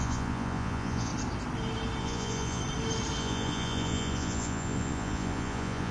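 Steady outdoor background noise with brief high chirps every second or so, and a faint wavering tone in the middle.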